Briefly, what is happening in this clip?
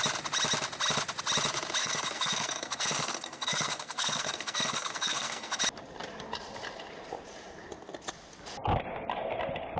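Airsoft guns firing on full auto.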